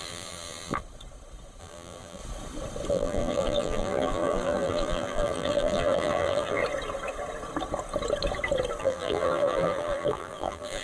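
Scuba diver's regulator breathing underwater. A short hiss of inhalation, then a long exhalation of bubbles burbling and crackling for several seconds, then another inhaling hiss near the end.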